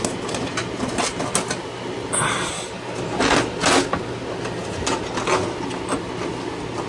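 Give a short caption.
A desktop PC case being handled and closed up: scattered clicks and knocks from its screws and side panel.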